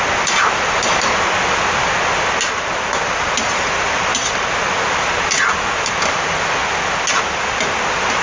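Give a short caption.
Metal spatula knocking and scraping against a stainless steel wok as pork and diced vegetables are stirred.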